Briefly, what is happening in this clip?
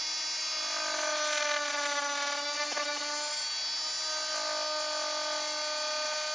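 Oscillating multi-tool running with a steady high-pitched whine as its plunge-cut blade cuts into a wooden door jamb.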